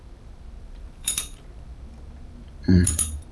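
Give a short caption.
A wrench clicking and clinking against the valve adjuster lock nut of a GY6-clone scooter engine while it is fitted to crack the nut loose: four short bursts of sharp metallic clicks, some in quick pairs.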